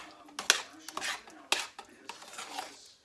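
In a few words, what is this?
spoon stirring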